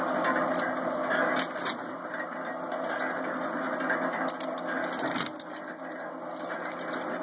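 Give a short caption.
Scrap-metal alligator shear running with a steady hum while it chops up firearms fed into its jaw. Sharp cracks and metallic clinks come now and then as barrels and parts are cut through and pieces drop.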